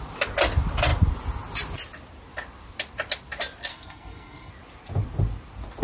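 Light clicks and knocks of a roof-rack bar and its plastic feet being handled, then an Opel Astra K's front door swung shut with a single heavy thump near the end, the loudest sound.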